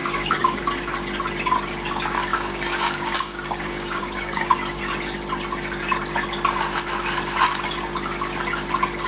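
Aquarium water bubbling and trickling, with many small irregular drips and pops over a steady low hum.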